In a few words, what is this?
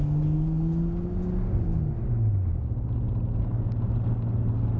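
car engine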